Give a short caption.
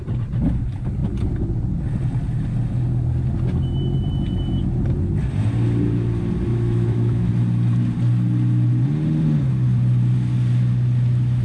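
Boat engine running steadily under way, with wind and rushing water.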